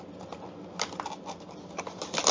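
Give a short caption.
Cardboard shipping box being handled and opened: irregular scraping, rustling and tearing of cardboard flaps, with a few sharp knocks.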